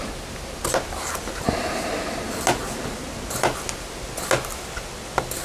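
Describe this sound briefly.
Folding knife cutting raw potatoes into small cubes on a plastic cutting board.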